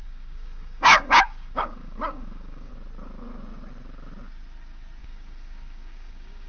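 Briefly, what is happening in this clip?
Small long-haired dog barking at a cat.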